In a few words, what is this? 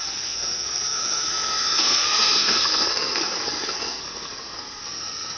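model train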